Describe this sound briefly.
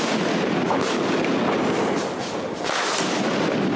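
Preburner of a Funke PS5 'Shark' nitrate firecracker fizzing and crackling loudly.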